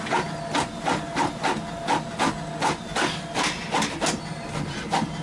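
Brother MFC-J491DW inkjet printer printing a page: a regular clack about three times a second as the print head shuttles across, over a faint steady hum.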